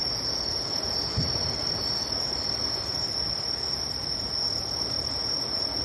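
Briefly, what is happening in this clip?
Crickets chirping in a steady, high, unbroken trill.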